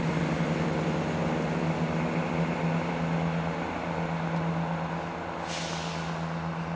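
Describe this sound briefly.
Three-coach diesel multiple unit pulling away, its engines' steady drone slowly fading as it draws off.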